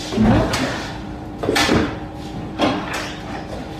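Footsteps on a kitchen floor and a kitchen unit door opened while a carton is taken out: a few separate knocks and thuds, the loudest a little under two seconds in.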